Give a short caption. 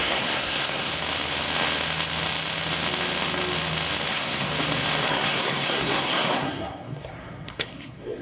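MIG welder arc crackling steadily as a long bead is laid to join a steel rock ring to a steel wheel.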